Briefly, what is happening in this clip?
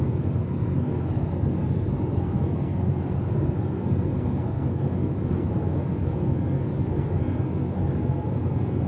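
Landing craft's diesel engines running steadily under way, a constant low drone with no change in speed.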